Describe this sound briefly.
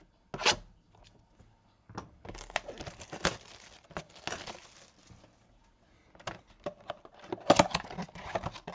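Plastic shrink-wrap being torn and crinkled off a sealed baseball-card hobby box, and the box opened.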